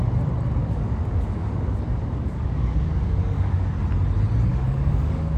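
Steady low rumble of road traffic, with one vehicle's engine audibly rising in pitch about four seconds in.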